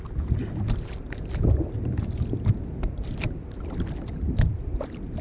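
Wind buffeting the microphone over water lapping against a plastic sit-on-top kayak's hull, with scattered small irregular clicks and knocks.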